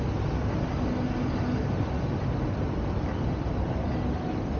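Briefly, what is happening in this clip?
Steady outdoor city ambience: a low, even rumble of road traffic with no distinct events.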